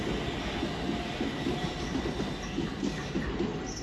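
Southeastern Class 375 Electrostar electric multiple unit running through the platform: a steady rumble of the train with irregular clicks of wheels over the rail joints.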